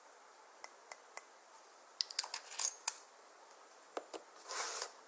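Light plastic clicks and taps from a small clear jar of loose glitter eyeshadow being tapped out over clear slime, a cluster of them about two and a half seconds in. Near the end comes a brief soft rustling squish as hands press into the glitter-covered slime.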